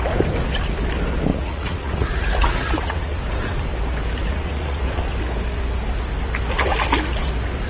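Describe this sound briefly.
Steady high-pitched drone of insects over a creek.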